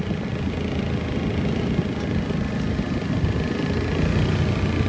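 Motorbike engine running steadily at low speed while riding over a rough field track, with a compact tractor's engine running just ahead.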